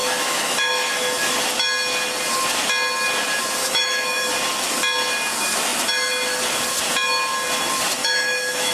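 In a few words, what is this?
steam locomotive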